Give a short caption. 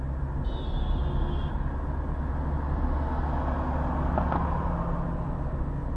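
Steady road and engine rumble of a car driving along a city street, heard from inside the car.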